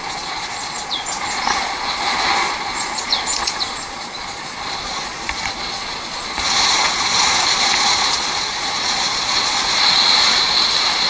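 Bicycle riding off-road: a steady hiss of tyre and wind noise with a few clicks and rattles, growing louder a little past halfway.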